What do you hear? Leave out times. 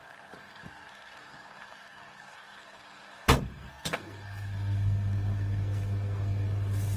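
Bendix 7147B washing machine.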